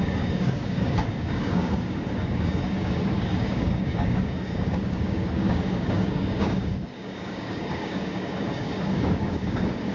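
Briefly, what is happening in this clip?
Cable-hauled Great Orme Tramway car running downhill on its rails: a steady loud rumble from the wheels and running gear, with scattered clicks and knocks.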